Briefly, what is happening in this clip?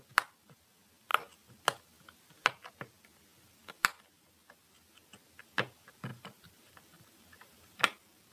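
Silicone pop-it fidget toy, its bubbles pressed in one after another by a finger.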